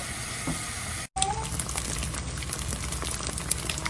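Eggs frying in a pan: a steady sizzle with sharp crackles and pops that come thicker toward the end. Before it, for about the first second, a steady hiss that breaks off suddenly.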